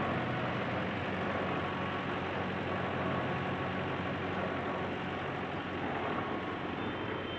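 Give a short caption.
An engine running steadily at idle.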